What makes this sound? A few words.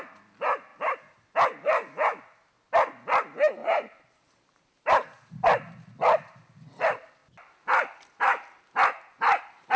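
dog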